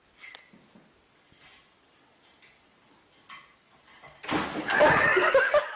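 A sudden clatter, then people laughing loudly for about a second and a half before the sound cuts off abruptly. Faint small knocks and room sound come before it.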